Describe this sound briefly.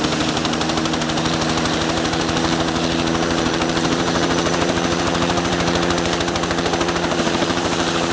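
Light two-bladed helicopter running on the ground as its rotor speeds up for takeoff: a fast, even chop of the rotor blades over a high steady whine.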